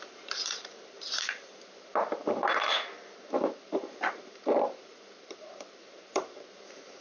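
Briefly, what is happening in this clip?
A Helios 44M-6 metal camera lens being handled on a hard table: a string of small clicks, taps and scrapes.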